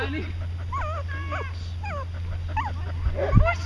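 A dog whining and yipping in a series of short, high calls that bend up and down in pitch, scattered through the few seconds.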